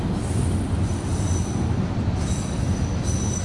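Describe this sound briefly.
Freight train of tank cars rolling past under brake: a steady heavy rumble of wheels on rail.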